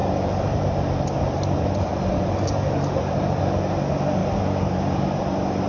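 Steady mechanical hum of running shop machinery, with a handful of light metallic clicks in the first half as snap ring pliers work a snap ring onto a gear pump shaft.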